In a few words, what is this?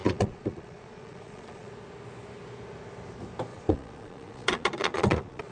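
impact driver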